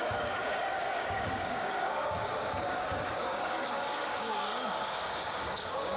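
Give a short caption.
A basketball bouncing on a wooden court during a free-throw routine, with indistinct voices throughout.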